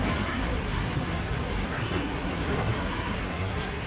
Lingya District - In the park
In the park, Sony ECM-MS907, Sony Hi-MD MZ-RH1